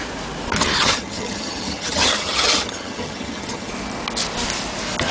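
Handling noise from hands on a small antique Willcox & Gibbs sewing machine: scattered light clicks and taps, a brief rustle in the middle, and a few sharp ticks near the end.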